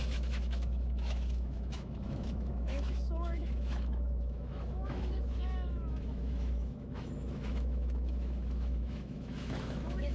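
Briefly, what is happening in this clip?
A boat engine running steadily, with wind buffeting the microphone. Crushed ice rattles and clatters as it is poured over a swordfish in an insulated fish bag to chill the catch.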